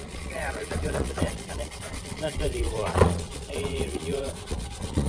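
Steel wool scrubbing burnt-on residue from the inside of an aluminium pressure cooker, in quick back-and-forth rasping strokes with squeaks of metal on metal.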